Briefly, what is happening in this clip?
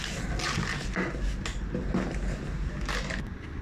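Pink plastic packaging bag crinkling and cardboard rustling as a guided wave radar level transmitter is handled and lifted out of its box.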